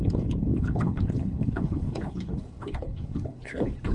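Wind rumbling on the microphone over water lapping at an aluminium rowboat, with small clicks and knocks from handling, easing a little about halfway through. A short low vocal murmur comes near the end.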